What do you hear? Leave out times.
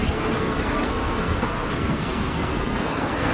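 Armoured personnel carrier's engine running under load as the eight-wheeled vehicle drives down a landing ship's steel ramp, a dense steady rumble.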